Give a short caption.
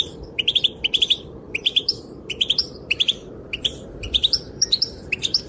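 Female European goldfinch calling.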